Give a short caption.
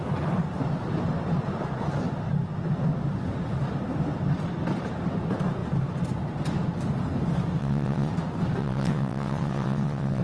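Postojna Cave tourist train running on its rails: a steady, loud rumble of the cars with scattered light clicks and rattles.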